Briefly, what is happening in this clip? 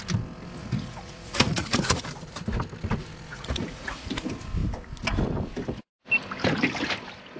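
Irregular knocks, thumps and clatter of handling a fish and gear against the hull and storage box of an aluminium jon boat.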